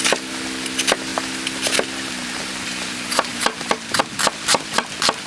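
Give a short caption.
Large kitchen knife chopping an onion on a wooden board. A few single slow cuts come first.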